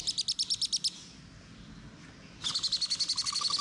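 Parrot chick, which the owner takes for a sun conure, peeping in a fast, high-pitched series of about ten chirps a second. The peeping stops about a second in, pauses for about a second and a half, then starts again.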